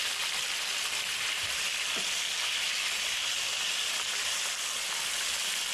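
Battered grouper pieces deep-frying in hot oil in a frying pan: a steady, loud sizzle, with the fish cooked through and ready to come out.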